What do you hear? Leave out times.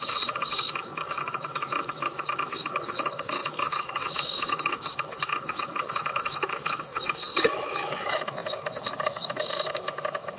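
Graceful prinia singing.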